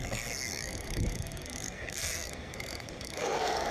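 Fishing reel working as a hooked carp is played on the rod: faint mechanical clicking, with a louder burst of rustling noise about three and a half seconds in.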